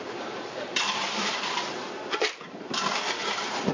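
Ice cubes being scooped and poured into a clear plastic blender jar, in two noisy bursts: the first about a second in, the second near the end.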